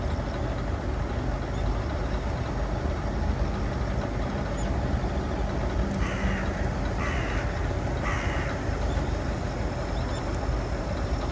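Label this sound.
crow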